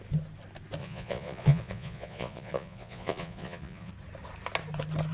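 A Heroclix miniatures booster pack being handled and opened by hand: scattered small clicks and light rustling of its cardboard and plastic packaging, the sharpest click a little under two seconds in, over a steady low hum.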